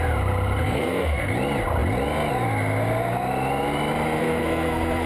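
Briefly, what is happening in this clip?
Sport motorcycle engine idling steadily.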